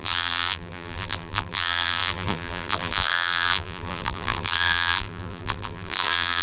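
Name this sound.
impact wrench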